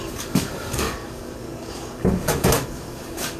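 Cookware knocking and clunking on a stovetop: a silicone spatula scraping and tapping in a cast-iron pot of used frying oil, then pots being shifted. There are about half a dozen separate knocks, and the loudest clunk comes near the end as a pot is set down.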